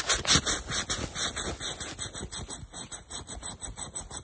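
Rapid, even scraping or brushing strokes, about four to five a second, repeated steadily.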